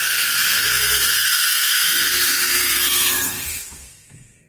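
Compressed air hissing steadily out of the HITECO QD-1F ATC spindle's taper during an automatic tool change, with the power drawbar released. It cuts off about three and a half seconds in, and a brief short sound follows near the end.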